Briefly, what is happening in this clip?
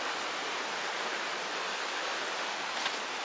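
Mountain stream rushing steadily over rocks, an even wash of water noise.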